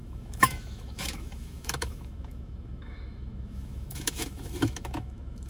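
A few sharp clicks and knocks of small objects being handled inside a car, over the car's steady low rumble.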